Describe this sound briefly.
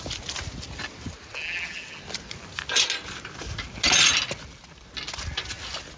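Zwartbles sheep moving about.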